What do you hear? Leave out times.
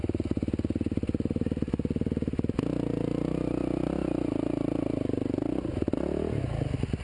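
Big-bore Husqvarna TE511 single-cylinder four-stroke dirt bike engine running under the rider, its revs rising and falling again and again as the throttle is opened and closed.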